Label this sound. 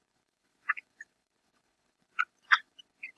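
cat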